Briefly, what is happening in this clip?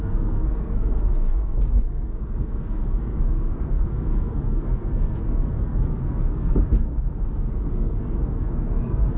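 Car cruising at highway speed: a steady low rumble of tyres on the road and the engine.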